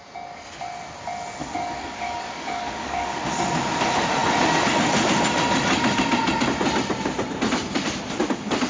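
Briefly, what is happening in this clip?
Long JR Freight container train on container flatcars passing close by at speed, its wheels clattering over the rail joints in quick, uneven clicks.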